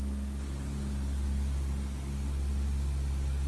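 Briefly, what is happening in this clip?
Twin Wright R-1820 nine-cylinder radial engines and propellers of a Grumman Albatross droning loudly and steadily in flight, heard from inside the cockpit.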